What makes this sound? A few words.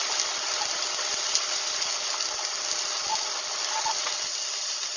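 knife cutting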